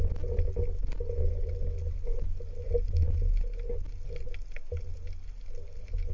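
Underwater sound picked up by an action camera in its waterproof housing: a heavy low rumble of water moving around the housing, a wavering hum and scattered faint clicks and crackles.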